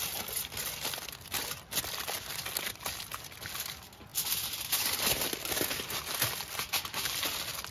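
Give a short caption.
Aluminium foil crinkling and rustling as it is folded and pressed into a packet.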